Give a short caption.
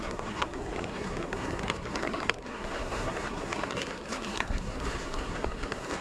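Wind buffeting the microphone at sea, over a steady wash of choppy water, with small irregular splashes and knocks of water against the kayak hull.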